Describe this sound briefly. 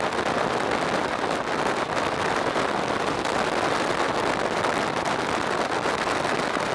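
Steady rush of wind and road noise from a motorcycle riding at highway speed, picked up by a camera mounted on the bike, with the wind buffeting its microphone.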